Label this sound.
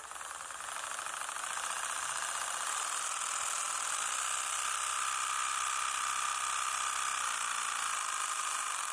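engine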